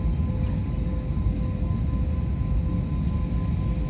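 Steady low rumble of jet aircraft noise on an airport apron, with a faint steady whine over it.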